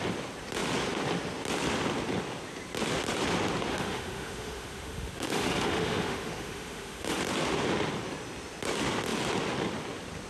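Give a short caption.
Close-range fireworks display.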